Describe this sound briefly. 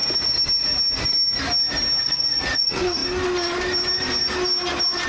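Steel wheels of a passenger train squealing on the rails as the cars roll by: a high steady squeal with other squealing tones wavering in and out, over a low rumble and repeated knocks from the running gear.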